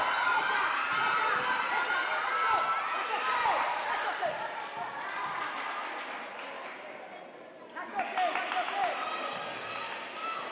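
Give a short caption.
Live courtside sound of an indoor basketball game: many voices from the crowd and players shouting and cheering over one another, with a basketball bouncing on the hardwood.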